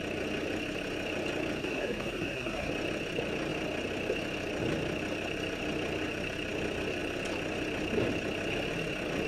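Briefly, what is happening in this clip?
Land Rover Defender engine running steadily at low revs as the vehicle crawls along a rocky lane.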